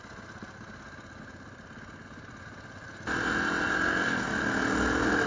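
Single-cylinder four-stroke engine of a KTM 525 EXC idling low and quiet at the lights; about three seconds in it jumps much louder as the bike is ridden along, engine pitch rising under acceleration, with wind rushing over the helmet microphone.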